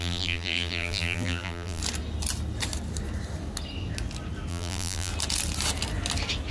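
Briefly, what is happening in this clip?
Plastic candy wrappers and packaging crinkling and rustling in the hands, in irregular bursts with occasional sharp crackles, over a steady low hum.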